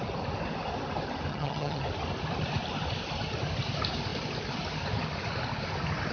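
Steady, even rushing outdoor ambience with no distinct events, the kind made by flowing water or wind through trees.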